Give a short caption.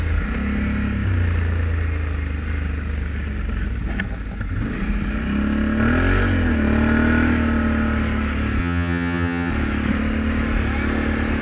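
Can-Am Renegade 1000 ATV's V-twin engine running steadily under way, heard from the rider's seat.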